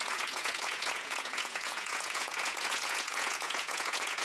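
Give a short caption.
Audience applauding: many hands clapping steadily in a standing ovation.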